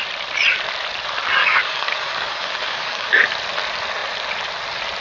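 Campfire burning after being stirred up: a steady hiss with a few sharp crackling pops about a half, one and a half and three seconds in.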